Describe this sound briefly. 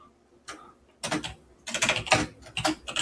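Typing on a computer keyboard: a few separate key clicks.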